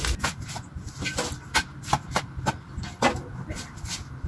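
Metal shovel digging into dirt: a quick, irregular run of sharp scrapes and knocks as the blade bites into the ground, some with a short metallic ring.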